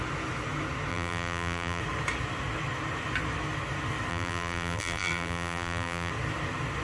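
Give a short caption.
A wok of curry simmering on a gas stove with a steady low rumble. A few light knocks of a wooden spatula on the pan come through it.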